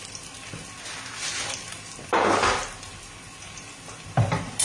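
Garlic frying in oil in a pan, a faint steady sizzle. A sudden loud kitchen knock comes about two and a half seconds in, and a few smaller knocks of handling come near the end.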